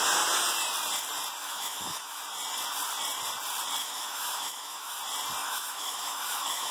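Cordless drill spinning a flexible ball hone inside a cylinder bore of a Mercedes OM617 diesel block: a steady hissing whir of the abrasive balls scrubbing the bore wall. The cylinder is being honed to a roughly 25-degree crosshatch.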